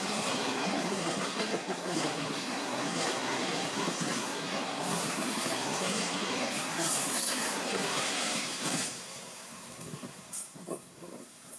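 Florida East Coast Railway intermodal freight cars rolling past: steady wheel rumble and clickety-clack over the rail joints, with brief high wheel squeals. The noise drops off suddenly about eight and a half seconds in as the last car clears.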